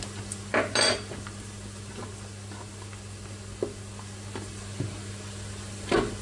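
Cooking utensils clinking and knocking against a pot: a few light ticks, a louder clatter about a half to one seconds in, and a single sharp knock near the end, over a steady low hum.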